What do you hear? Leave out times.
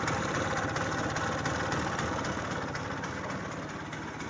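Vespa PE 200 scooter's single-cylinder two-stroke engine idling steadily.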